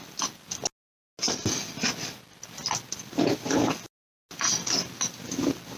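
Close-up chewing and lip-smacking on a soft, creamy mouthful of cheesecake: wet mouth clicks in four short spells with dead silence between them.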